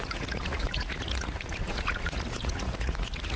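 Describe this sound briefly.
Subliminal affirmation audio, layered and sped up about fifty times, heard as a dense, steady wash of short chirps and garbled blips over a low rumble.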